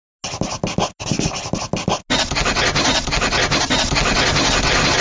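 Pen scratching quickly over paper: two short runs of strokes with brief breaks, then a longer unbroken run of scratching.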